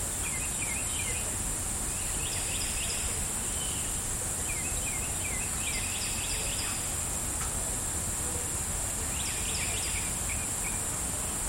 Soundscapes > Urban
AMBSubn-Summer Outside small apartment complex, insects, birds, traffic, Gandy's Apt 1130AM QCF Gulf Shores Alabama Zoom H1n
Small apartment complex on souther gulf coast island, summer morning.